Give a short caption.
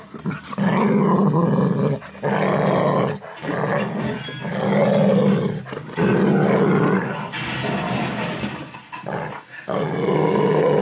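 Alaskan malamute growling: a run of short growls.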